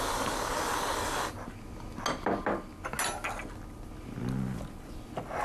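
Aerosol whipped-cream can spraying with a steady hiss for about a second and a half, then a few sharp clinks of forks and spoons against plates and bowls.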